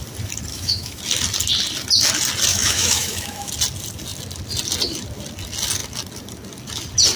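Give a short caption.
House sparrows chirping in short, high notes scattered throughout, with a few quick flurries of wingbeats as they flutter about close by. A low steady hum runs underneath.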